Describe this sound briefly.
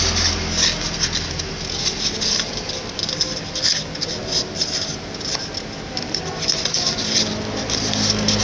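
Origami paper crinkling and rustling as hands fold and pinch it, with scattered sharp crackles, over a low steady hum.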